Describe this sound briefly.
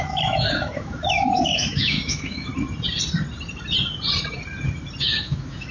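Several birds chirping and tweeting in short, quick calls.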